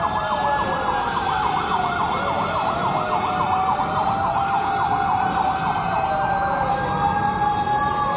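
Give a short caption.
Emergency vehicle sirens, more than one at once.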